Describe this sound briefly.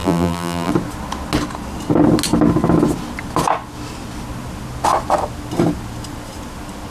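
Handling noises from a butane lighter refill can and a lighter on a table: scattered knocks, clicks and rubbing as they are picked up, turned and set down.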